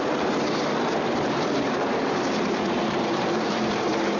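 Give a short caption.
A pack of NASCAR stock-car V8 engines racing around the track.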